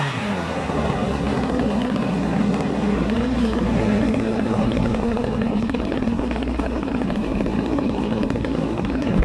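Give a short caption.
Petrol earth auger's engine running at speed, its pitch dipping and climbing back several times. The auger's bit is driven through a centrifugal clutch, so it turns only when the engine is revved up.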